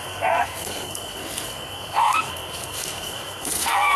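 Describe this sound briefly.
Beagles baying on a rabbit's trail: repeated pitched bays and barks from more than one hound, some calls sliding down in pitch, in bursts with short lulls between them.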